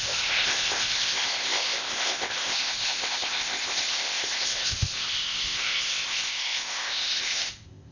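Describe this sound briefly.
Compressed-air blow gun blowing dust and grit out of an opened angle grinder's housing.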